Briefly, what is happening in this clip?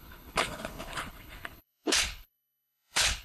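Skateboard wheels rolling on concrete.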